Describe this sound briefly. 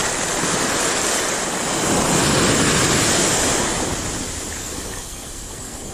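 Small ocean surf breaking and washing up the sand.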